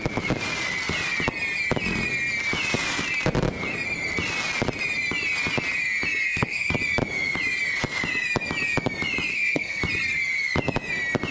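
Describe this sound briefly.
Fireworks display at close range: a dense run of sharp cracks and bangs from launched comets and bursting shells.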